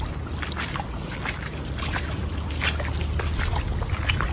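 Footsteps wading through ankle-deep floodwater: irregular small splashes and sloshing, with a low steady rumble underneath.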